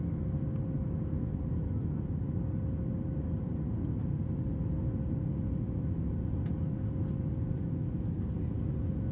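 Cabin noise inside a Boeing 737 MAX 8 climbing after takeoff: the steady low rush of its CFM LEAP-1B engines and airflow, with a thin steady hum on one note above it.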